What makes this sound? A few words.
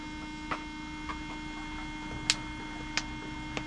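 hum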